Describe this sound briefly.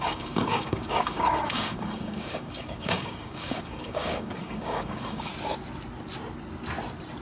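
A golden retriever moving about and making small vocal sounds while playing in a yard, over scattered clicks and scuffles.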